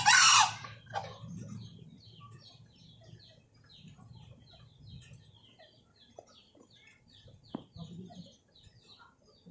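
A caged junglefowl-type cock crowing once near the start: a short, high, two-part crow about a second long. Faint high chirping follows, repeating a few times a second.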